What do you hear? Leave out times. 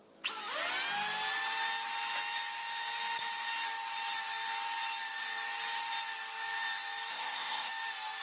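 Light knocks and clicks as wooden boards are handled.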